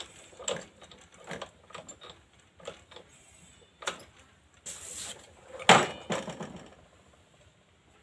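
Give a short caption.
Hand tools on a motorcycle's front axle and fork leg: a steel spanner and metal parts clinking and knocking at irregular intervals.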